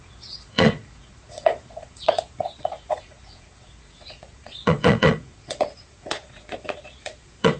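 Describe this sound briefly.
Metal can of pumpkin puree being scraped out with a spatula and knocked against the pot: scattered sharp knocks and clacks.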